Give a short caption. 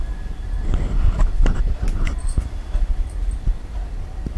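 Dried red chilli halves dropped into a kadhai of warm oil with spices.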